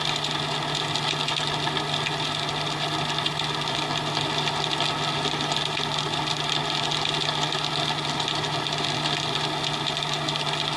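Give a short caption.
Underwater ambience picked up by a spearfisher's camera: a steady low hum under a continuous crackle of fine clicks.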